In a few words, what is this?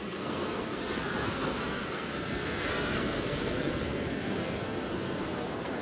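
ocean waves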